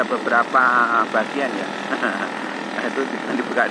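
A person's voice-like calls repeated in short bursts with a wavering pitch, most of them in the first second and a half, over the steady drone of a moving vehicle's engine.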